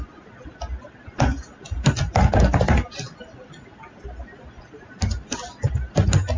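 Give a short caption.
Typing on a computer keyboard.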